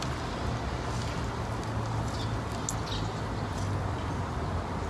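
A person chewing fried chicken, with a few faint wet clicks from the mouth over a steady low hum.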